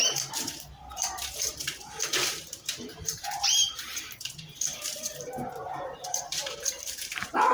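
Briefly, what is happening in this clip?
A dog barking and yelping in short, separate calls.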